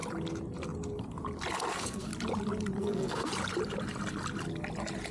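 Water splashing and sloshing in the shallows as a peacock bass is let go from a lip grip and a hand splashes in the water. The loudest splashes come about one and a half seconds in and again a second and a half later.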